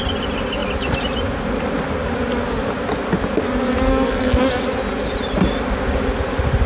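Honeybees buzzing in a steady hum around open hives. Two sharp knocks, about three and a half and five and a half seconds in, as frames are set back into the wooden hive box.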